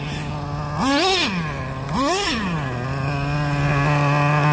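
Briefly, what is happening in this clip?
Traxxas Slayer's 3.3 nitro engine idling with a steady pitched buzz.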